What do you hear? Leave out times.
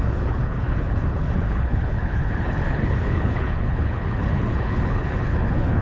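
Car driving at road speed: a steady, loud rumble of tyre and wind noise, heaviest in the low end, with no change through the drive.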